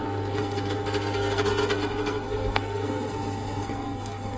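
Electric motor turning a cutaway three-cylinder petrol engine model, a steady machine hum with faint ticks from the moving pistons and valve gear.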